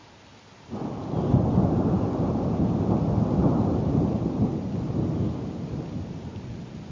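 Rolling rumble of thunder that starts abruptly about half a second in and slowly dies away. A bird gives a short, high, falling call twice.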